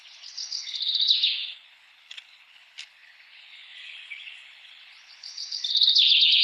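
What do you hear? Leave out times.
Small birds chirping.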